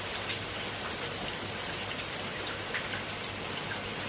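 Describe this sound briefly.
Steady rain falling on stone steps and leaves, a dense hiss with many sharp drop ticks.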